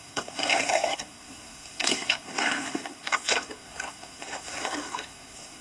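Control handles of a vintage Lionel Type V transformer being turned and handled: scraping mechanical noise broken by three sharp clicks.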